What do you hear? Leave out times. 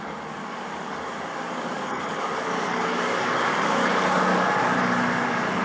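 CrossCountry Voyager diesel-electric multiple unit departing: its underfloor diesel engines run up to power as it moves off.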